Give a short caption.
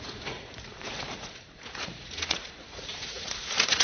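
Roll cake production-line work sounds: repeated knocks, clatter and rustling handling noises.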